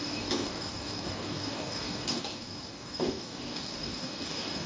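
Indoor wet-market ambience: a steady din with a thin, high steady whine running through it. A few sharp clacks come about half a second in, at about two and a quarter seconds and at about three and a quarter seconds.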